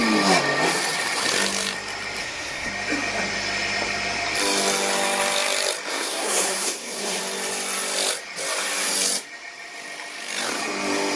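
Wood lathe motor humming as a hand-held turning tool cuts a square wooden blank down to a round cylinder: a loud, rough hiss of the cut from about five seconds in, lasting about five seconds, then stopping and leaving the motor's hum to fade out near the end.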